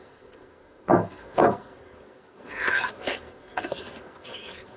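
Two sharp thuds of a cardboard box against a wooden tabletop about half a second apart, then the cardboard lid scraping and rustling as it is pulled open.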